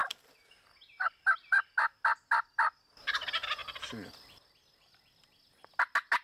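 Wild turkeys calling: a short call at the start, then a steady run of about eight yelps, a longer rough call about three seconds in, and another fast run of yelps near the end.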